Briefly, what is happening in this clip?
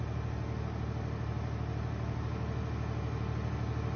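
Mobile car shell baler's hydraulic power unit running steadily as the press closes on a scrapped car body.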